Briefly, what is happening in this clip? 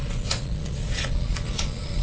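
Tarot cards being handled and set down on a table: a scatter of light clicks and taps.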